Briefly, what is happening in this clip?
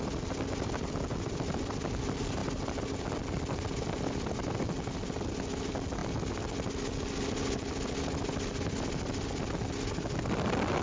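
Helicopter engine and rotor running steadily in flight.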